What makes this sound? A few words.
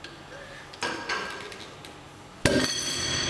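weight plates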